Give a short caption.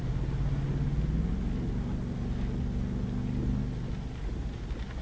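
Pickup truck heard from inside the cab, driving on a wet, muddy gravel road: a steady low tyre and road rumble.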